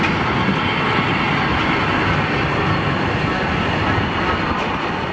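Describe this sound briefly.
Freight train's bogie wagons, including sliding-wall vans, rolling past: a steady rumble of wheels on rail.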